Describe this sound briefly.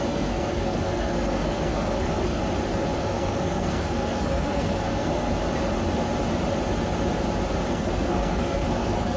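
Steady industrial machinery din inside a ship's hull under work: a constant rumble and hiss with faint steady tones.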